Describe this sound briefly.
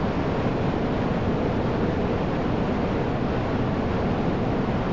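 Whitewater river rapids rushing in a steady, unbroken wash of noise.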